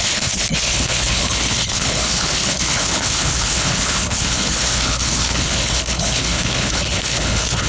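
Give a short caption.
Chicken breasts sizzling on a grill grate over a hardwood fire: a steady hiss with fine crackles from the food and the embers.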